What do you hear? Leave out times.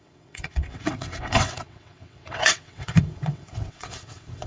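Handling sounds of a 3D-printed plastic handle and a fabric folding fan. First come scattered clicks and taps as the handle is pressed onto the fan's wire rim.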